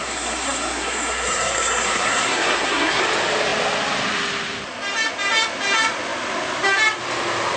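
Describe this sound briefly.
Intercity coaches passing at speed on a highway.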